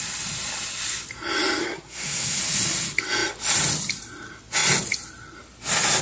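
A person blowing a series of breath puffs onto the glowing embers of a nearly dead wood-stove fire to revive it. There are about five separate puffs, and the last few are the strongest.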